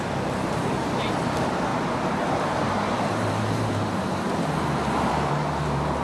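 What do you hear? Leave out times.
City street traffic: a steady noise of passing motor vehicles.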